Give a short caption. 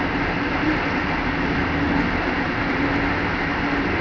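Steady running noise of a moving train heard from inside its last carriage: an unbroken rumble of wheels on rail with a steady low hum.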